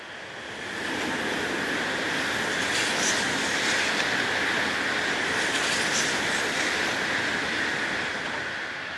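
A train passing close by: wheel and rail noise that swells about a second in, holds steady, and fades near the end.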